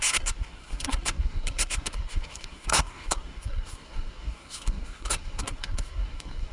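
Nail file rasping across gel-coated artificial nail tips as the nails are shaped: short scratchy strokes at uneven intervals.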